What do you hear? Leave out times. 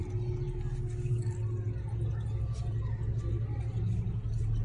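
Steady low mechanical hum with a faint steady tone above it.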